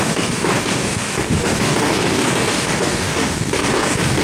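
Fireworks going off in a quick, irregular string of pops and crackles, several a second.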